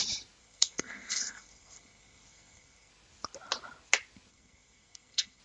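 A few faint scattered clicks and a short soft rustle as a metal nail-art stamping plate is slid out of its card sleeve and laid down on the table.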